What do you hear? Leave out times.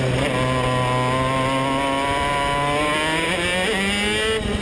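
KZ125 shifter kart's 125cc two-stroke single-cylinder engine running hard through a lap, heard from the driver's seat. Its pitch climbs and falls over and over, with sudden drops at gear changes and dips under braking into corners.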